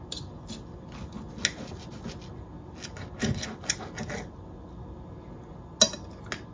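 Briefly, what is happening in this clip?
Knife and fork clinking and scraping on a plate as a pork chop is cut, in scattered sharp clicks.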